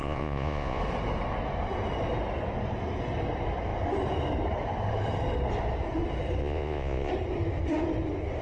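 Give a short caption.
Diesel-hauled container freight train passing close by.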